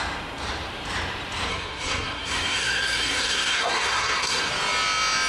Bachweg, Ischgl, Österreich - Ischgl Dorf
Aussenaufnhame in Ischgl. Baulärm, Fahrzeuggeräusche.
Ischgl, Austria, 3 June 2019